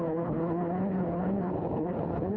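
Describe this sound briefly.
Motocross bike's engine, heard from the rider's onboard camera, revving up and easing off again and again as the bike accelerates, shifts and slows around a dirt track.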